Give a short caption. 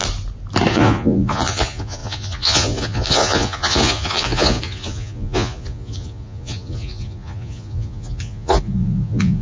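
Plastic piping bags filled with glitter slime being handled and squeezed out into a glass dish: irregular runs of crinkling and crackling plastic and sticky slime.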